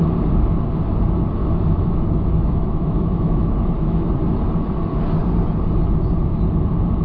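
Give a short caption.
Steady low rumble of a car driving along a city street, engine and tyre noise heard from inside the cabin.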